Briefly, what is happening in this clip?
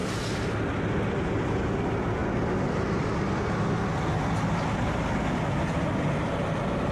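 Heavy diesel engines of an excavator and a dump truck running steadily while the excavator loads the truck.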